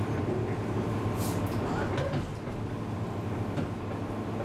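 Cabin of a JR East 201 series electric train as it comes to a stop at a station: a steady low hum with a few constant tones, a brief hiss about one and a half seconds in, and the sound easing slightly halfway through.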